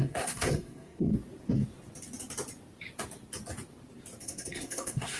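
Computer keyboard typing: quick runs of key clicks, with two heavier thuds about a second and a half and one and a half seconds in, then scattered lighter keystrokes.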